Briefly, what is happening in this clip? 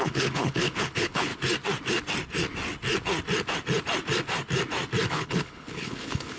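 Maidura folding saw cutting by hand through a living spruce trunk: quick, even back-and-forth strokes of the teeth rasping through green wood.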